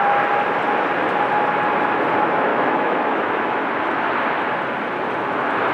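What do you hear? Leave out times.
Boeing 747-8 freighter's four GEnx turbofans running at high power on departure: a loud, steady jet roar.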